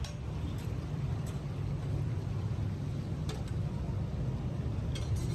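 Busy food-stall din: a steady low rumble of road traffic over the hiss of kababs frying in a wide iron pan of oil, with a few sharp clinks of a metal spatula against the pan.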